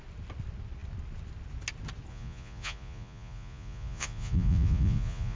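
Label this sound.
fishing gear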